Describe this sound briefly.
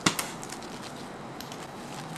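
Light handling clatter as flat cake boards and a plastic-wrapped steel cake ring are set down and shifted.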